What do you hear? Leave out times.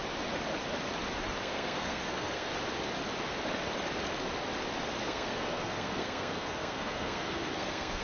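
Shallow river rushing over a stony bed: a steady wash of water noise, heard close to the water's surface.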